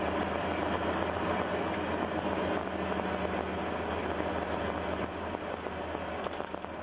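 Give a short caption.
Caterpillar 320L hydraulic excavator's diesel engine running steadily, heard from inside the operator's cab.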